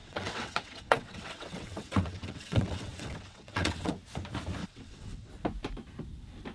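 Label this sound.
kayak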